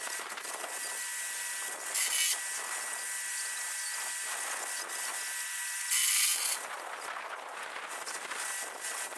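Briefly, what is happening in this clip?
Work-site machinery noise.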